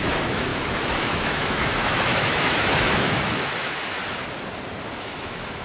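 A rushing whoosh effect with no distinct tones, swelling to its loudest about three seconds in and then easing off.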